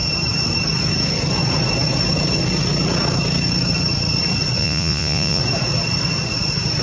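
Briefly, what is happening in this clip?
Steady high-pitched drone of cicadas in the trees, one even tone with a fainter higher one above it, over a low rumble.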